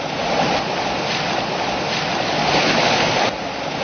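Fast-flowing muddy floodwater rushing down a debris-strewn road: a steady, even rush of water that eases slightly about three and a half seconds in.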